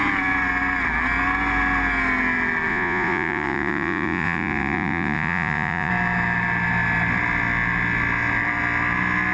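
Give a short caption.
Sport motorcycle engine at track pace, heard from an onboard camera with wind rushing over the microphone.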